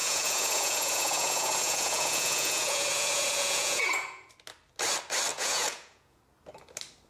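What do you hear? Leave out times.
Electric drill drilling out a stripped M6 stud hole in an aluminium cylinder head, nearly through.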